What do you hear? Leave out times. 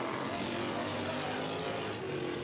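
Engines of several racing riding lawn mowers running hard as they lap the track. The mix is loud throughout, and the pitch repeatedly rises and falls as the mowers accelerate and pass by.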